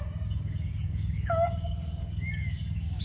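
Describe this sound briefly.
Rabbit hounds baying as they run a rabbit's trail.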